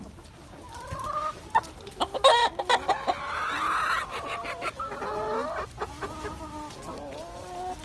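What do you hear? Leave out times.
A free-range flock of hens and roosters clucking and calling continuously. Several louder, drawn-out calls stand out, among them roosters crowing.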